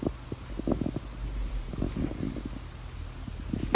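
Low, irregular rumbling and soft knocks close to the microphone over a faint steady hum, with one sharper knock at the very end.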